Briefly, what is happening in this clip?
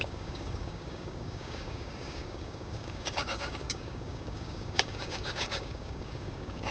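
Knife and fork clinking and scraping against a pan of food while someone eats.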